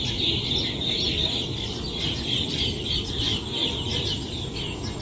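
A flock of small birds twittering: many short, high chirps overlapping continuously.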